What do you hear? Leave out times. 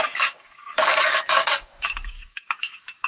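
Clinking and clattering of small hard objects.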